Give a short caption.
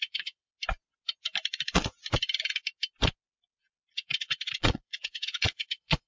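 Hand-cranked mainspring winder's ratchet clicking rapidly as the crank winds a clock mainspring, in four bursts with several heavier knocks among the clicks.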